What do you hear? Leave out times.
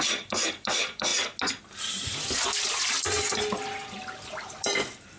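About eight quick scraping strokes on a plastic cutting board.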